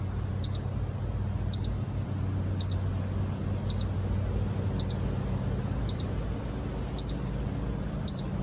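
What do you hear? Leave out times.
Automatic chicken coop door's warning alarm beeping before the door closes at sunset.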